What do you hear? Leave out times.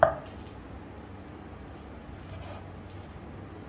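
Chef's knife slicing roasted meat on a wooden cutting board: short scraping slicing strokes.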